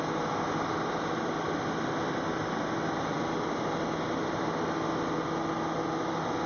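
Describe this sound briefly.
Detroit diesel engine of a 250 kVA generator set running steadily, a constant engine drone with a steady hum.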